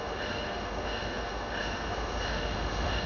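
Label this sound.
train horn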